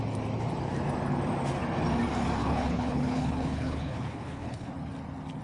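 A heavy road vehicle's engine rumbles past, swelling to its loudest in the middle and fading toward the end.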